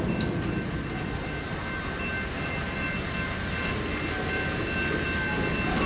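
A freight train of empty intermodal well cars rolls through a level crossing with a steady rumble of wheels on rail, louder at the start and again near the end. The crossing's warning bells ring over it as steady tones.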